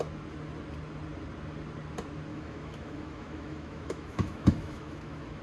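A spoon knocking a few times against the plastic tub and ceramic dish while pudding is scooped and spread, the loudest knock near the end, over a steady low hum.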